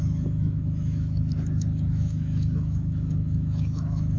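A steady low motor hum, unchanging in pitch, with faint scattered ticks and chirps above it.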